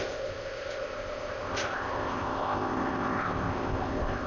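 A few light clicks and handling noises as a spirit level is set on a welded steel seat frame and lifted off again, one sharp click about two seconds in, over a steady workshop hum.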